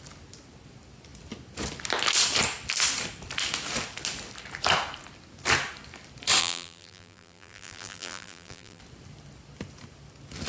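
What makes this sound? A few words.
slime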